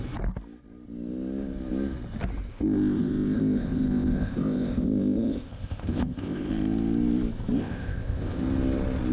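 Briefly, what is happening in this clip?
KTM enduro motorcycle engine running under constantly changing throttle as it is ridden along a trail.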